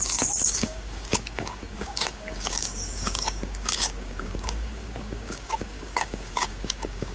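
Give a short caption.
Dog chewing a dried pig ear.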